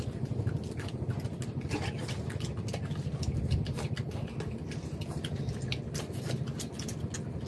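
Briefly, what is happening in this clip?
Small, scattered clicks and crackles of boiled shrimp shells being peeled by hand and chewed, over a steady low hum.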